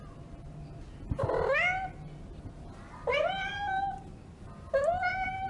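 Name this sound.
cat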